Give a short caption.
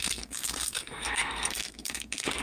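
Foil Pokémon booster pack being torn open and handled.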